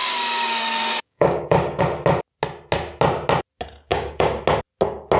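Cordless drill/driver whining steadily as it drives a screw-in dowel into chipboard, stopping about half a second in. After a short gap, a hammer taps dowels into their holes in the wooden drawer front: a quick run of about fourteen sharp strikes, roughly three a second.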